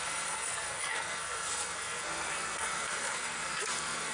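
Excavator engine running steadily, with a few short, sharp knocks over it: one about a second in, one in the middle and one near the end.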